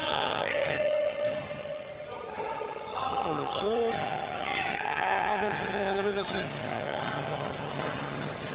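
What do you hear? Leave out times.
Basketball bouncing on a wooden gym floor during play, mixed with men's voices calling out, echoing in a large hall.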